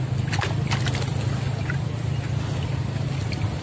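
A faint single sharp splash about half a second in, as a baited fishing line drops into still canal water, followed by a few faint ticks over a faint steady low hum.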